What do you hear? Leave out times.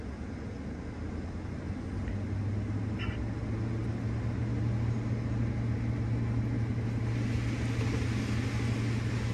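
Combine harvester running steadily.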